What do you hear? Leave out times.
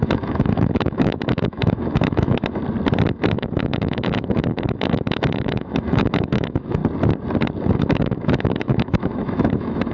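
DF velomobile rolling at about 42 km/h on asphalt: a steady rumble of tyres and shell, with frequent sharp rattling clicks all through.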